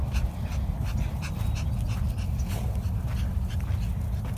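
Dog panting in quick irregular breaths, over a steady low rumble.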